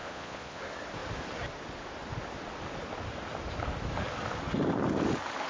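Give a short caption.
Mountain bikes riding past close by on a dirt forest trail.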